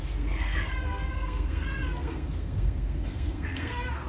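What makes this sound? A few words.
cat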